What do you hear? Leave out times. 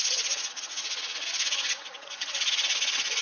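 Hand sanding of a small part against a sanding block.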